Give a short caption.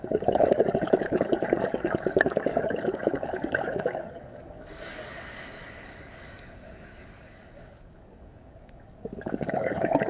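Scuba diver breathing through a regulator.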